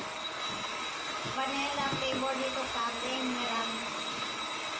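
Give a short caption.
Electric hand mixer running steadily with a high whine, its beaters whipping a white foamy meringue mixture in a stainless steel bowl.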